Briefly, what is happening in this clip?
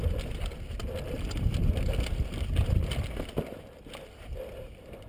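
KHS Lucky 7 downhill mountain bike ridden fast down a dry dirt trail, heard from a helmet camera: tyres running over dirt and rock with steady rattling and knocking from the bike, under a low wind rumble on the microphone.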